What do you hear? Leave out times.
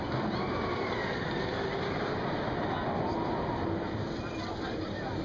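Steel roller coaster train running along its track, a continuous rumble, with voices around it.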